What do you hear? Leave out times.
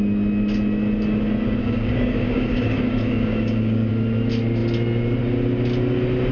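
Honda Civic Type R EP3's 2.0-litre four-cylinder engine pulling hard at racing pace, heard from inside the cabin, its pitch climbing slowly and steadily through long gears. Scattered sharp clicks sound over it.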